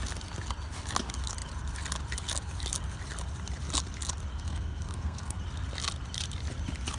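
Goat kid biting and chewing a leaf, a run of irregular crisp crunches and crackles.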